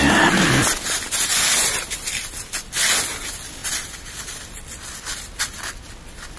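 Close rustling and scratching as fingers rub wet soil off a freshly dug coin, with a few sharp crackles. It is busiest in the first three seconds, then quieter.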